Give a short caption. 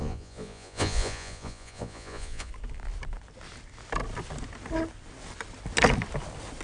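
Irregular knocks, clunks and rattles of gear being handled on a bass boat's deck around the bow-mounted trolling motor.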